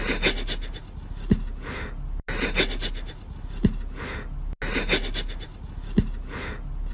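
Soft breathy puffs of sniffing or breathing, about one a second, with an occasional sharp click. The same short stretch of sound repeats three times.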